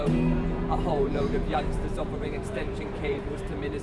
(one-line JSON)
{"title": "Place Jean Jaurès", "date": "2011-10-21 12:06:00", "description": "A Band of Buriers / Happening N°1 / Part 6", "latitude": "43.30", "longitude": "5.39", "altitude": "53", "timezone": "Europe/Paris"}